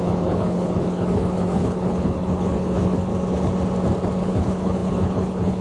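Yamaha SHO 115 hp four-stroke outboard running steadily at speed, driving an aluminium bass boat through choppy water, with wind rushing past.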